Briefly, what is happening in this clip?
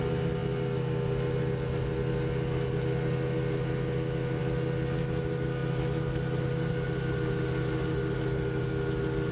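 Speedboat engine running steadily at cruising speed, an even drone over a constant rush of noise, heard from the cockpit behind the windshield.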